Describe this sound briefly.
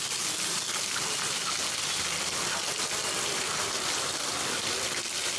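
Water from a hose spraying steadily and splashing onto an elephant and the wet concrete floor as the elephant is washed.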